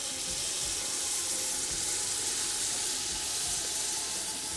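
Water poured steadily from a plastic jug into an aluminium cooking pot of stew base, a continuous splashing pour.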